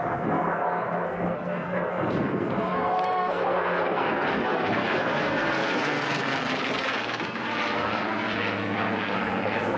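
Spitfire PR19's Rolls-Royce Griffon V12 engine running hard in a display pass. Its note swells and shifts in pitch as the aircraft goes past about halfway through.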